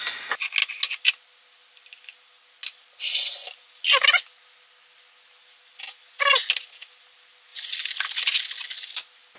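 Handling noises of a plastic shaker bottle and kitchen items: scattered clicks and knocks, a few short scraping noises, and a longer rustling hiss of about a second and a half near the end.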